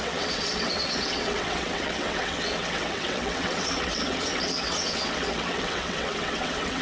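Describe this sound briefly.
Water running steadily, with short high sounds scattered over it.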